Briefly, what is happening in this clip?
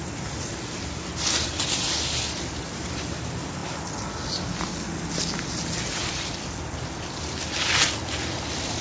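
Garden hose spray hissing and spattering onto grass and shrubs, over a steady low rumble.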